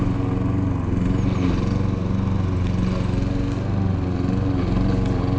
lawn-mower, ASV training areal, cologne
recorded june 4, 2008 - project: "hasenbrot - a private sound diary"
near stadium